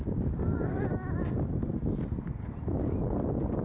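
Footsteps crunching on a dirt and gravel trail, with wind buffeting the microphone as the camera is carried along.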